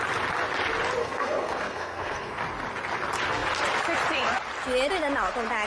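Audience applauding a snooker shot. The clapping stops about four and a half seconds in, and a voice is heard near the end.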